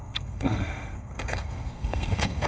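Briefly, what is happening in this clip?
A run of dry crackles and rustles, about a dozen sharp ones spread irregularly.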